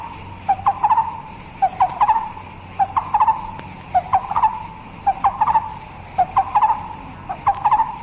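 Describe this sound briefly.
Müller's barbet (black-browed barbet), a mountain barbet, calling.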